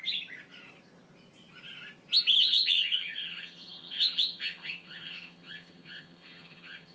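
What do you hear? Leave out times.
Female red-whiskered bulbul calling in quick runs of short, bright chirps.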